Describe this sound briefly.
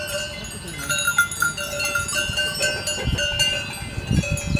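Cowbells ringing and clanking irregularly, with high bird calls above them.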